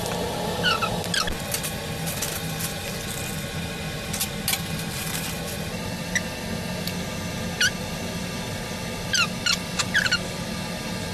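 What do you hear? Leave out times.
Piping bag squeezing thick yema custard filling out through its nozzle, giving short high squeaks in small clusters, with a few sharp clicks of plastic handling.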